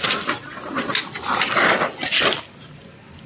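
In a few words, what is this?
firework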